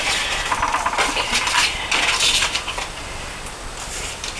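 Sheets of die-cut cardstock being handled and slid across a craft mat: faint, irregular papery rustling and scraping, with a small click near the end.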